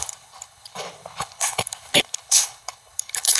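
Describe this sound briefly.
Cockatoo cracking pine nut shells in its beak.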